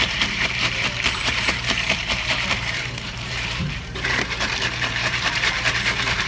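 Ice cubes rattling and clinking in plastic cups as iced ades are stirred rapidly with a straw. It pauses briefly about four seconds in, then starts again as the next cup is stirred. A low steady hum runs underneath.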